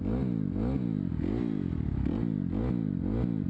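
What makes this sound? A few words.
dirt bike engine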